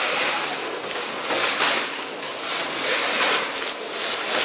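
Automatic vertical packing machine running, a steady noisy hiss with repeated surges, as filled plastic bags of dates slide off its chute and rustle onto the pile.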